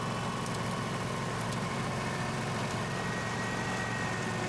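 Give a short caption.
Husqvarna Rider 419TxS AWD ride-on's engine running steadily under load while it drives the front-mounted snow blower throwing snow.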